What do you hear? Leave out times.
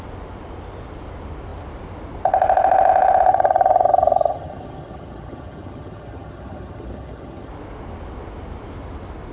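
White-backed woodpecker drumming.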